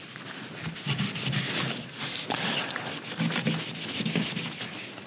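Soft, repeated rubbing strokes of a dye-soaked rag being wiped along a curly maple guitar neck by a gloved hand.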